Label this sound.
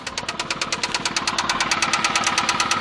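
car engine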